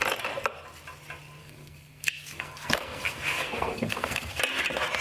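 Hard plastic headlight housing and its wiring harness being handled: scattered clicks, knocks and rattles of plastic and cable, with a quieter pause about a second in.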